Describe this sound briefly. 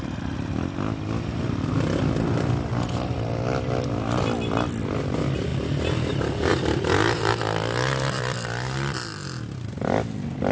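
Dirt bike engines running.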